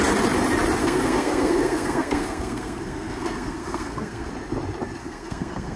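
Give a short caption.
Steam locomotive and its train of coaches passing, with wheels clattering over the rail joints.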